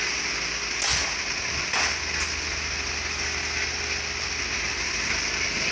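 Two sharp clicks about a second apart, with a faint third just after, as parts of a Riso duplicator's pressure mechanism are fitted back into place by hand; a steady hiss lies under them.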